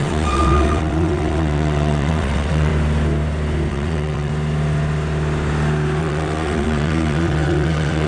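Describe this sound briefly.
John Deere skid steer's diesel engine running and working as the loader climbs a steel ramp with a bucket of cob corn, its engine note shifting a couple of times.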